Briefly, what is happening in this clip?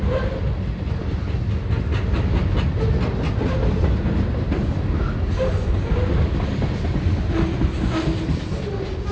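Freight train of centerbeam flatcars loaded with lumber rolling past close by: a steady rumble with the clickety-clack of wheels over the rail joints. Short squeals rise above it now and then.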